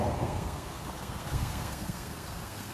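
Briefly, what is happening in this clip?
Wind buffeting the microphone.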